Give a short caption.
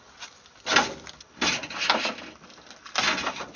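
Irregular knocks and clunks of car parts being handled while the car is taken apart, about half a dozen separate hits.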